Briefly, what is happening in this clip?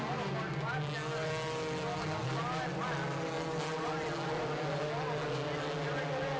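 Several stock-car engines racing around a dirt oval at once, their pitch rising and falling as the cars circle the track.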